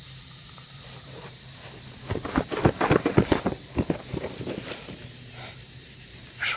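Quick, irregular footfalls and rustling on grass for a couple of seconds, starting about two seconds in. Near the end there is one short sound that slides downward in pitch.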